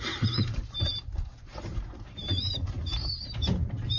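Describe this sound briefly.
A young racing pigeon, a squeaker about 18 to 20 days old, giving repeated thin, high, wavering squeaks while it pecks at a hand. Soft taps and rustling run under the squeaks.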